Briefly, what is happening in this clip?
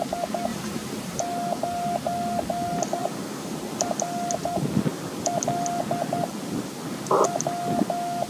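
Morse code (CW) sent by hand with paddles, heard as the Icom IC-705 transceiver's steady sidetone of about 700 Hz keyed in dots and dashes, with faint clicks as each element starts.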